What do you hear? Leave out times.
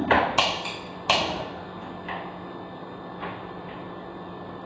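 A metal utensil knocking against a large metal cooking pot.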